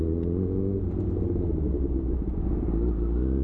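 Honda CBR1000's inline-four engine at low revs: the pitch holds, drops away over about a second and a half as the throttle closes, then climbs again near the end as the throttle opens.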